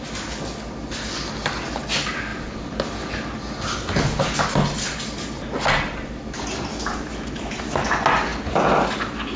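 White cardboard product boxes being handled and opened, with paper rustling and sliding. From about three and a half seconds in come several sharp taps and knocks as the box parts and tray are handled.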